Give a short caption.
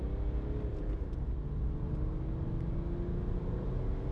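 BMW 325d E90's 3.0-litre straight-six turbodiesel, heard from inside the cabin, accelerating hard through the manual gears.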